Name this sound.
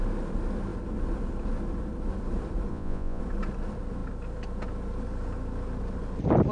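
van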